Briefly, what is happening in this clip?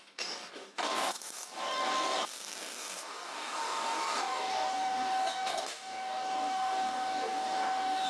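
A MIG welder's arc crackling and hissing in several runs with short breaks, as the steel side strip of a wood chipper housing is welded to its round plate. A few light metal knocks come first.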